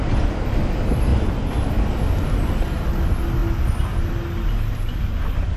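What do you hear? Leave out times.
A moving bus, heard from its side window: the engine and the tyres on the road make a loud, steady rumble.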